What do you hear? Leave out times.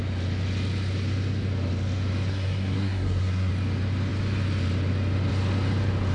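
Ford 8730 tractor's six-cylinder turbo diesel engine running steadily under load while pulling a Hesston big baler.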